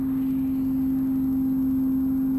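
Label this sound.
truck engine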